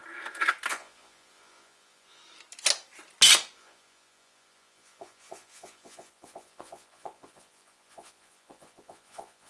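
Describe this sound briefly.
Clicks, knocks and metal clatter as the sheet-metal case of a desktop PC power supply is handled and fitted back together.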